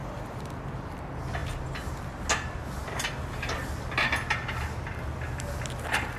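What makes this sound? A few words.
yoke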